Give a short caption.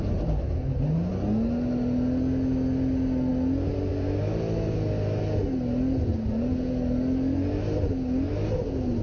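Toyota GT86 drift car's engine heard from inside the cabin, revving hard.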